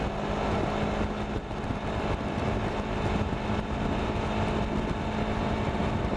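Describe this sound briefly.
Kawasaki Ninja 650's parallel-twin engine running steadily at motorway speed, with wind and road noise.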